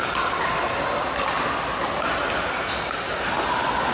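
Pickleball paddles hitting a plastic ball in a rally: short sharp pops about a second apart, the loudest about three seconds in, echoing in a large indoor hall over a steady background din.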